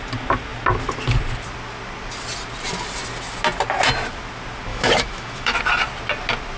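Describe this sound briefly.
Hand food preparation.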